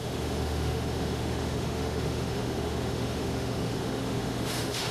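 Steady low electrical hum of the room's freezers running, with a couple of light clicks near the end.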